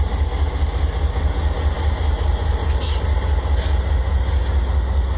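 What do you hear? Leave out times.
Diesel-electric freight locomotive moving slowly past, its engine running steadily with a heavy low rumble.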